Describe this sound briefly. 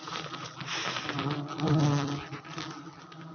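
Wild honeybees buzzing in flight close by, with a wavering drone that comes and goes.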